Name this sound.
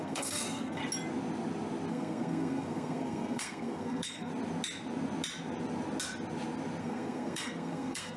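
hammer on anvil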